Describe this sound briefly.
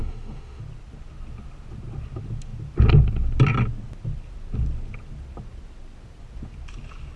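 Water sloshing against a plastic kayak hull, with several sharp knocks of gear and movement against the hull.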